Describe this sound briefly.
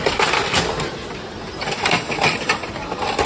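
Gachapon capsule-toy machine's dial being turned, a run of sharp ratchet clicks.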